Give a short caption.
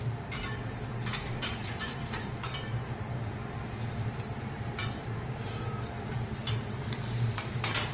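Food sizzling on a teppanyaki hotplate.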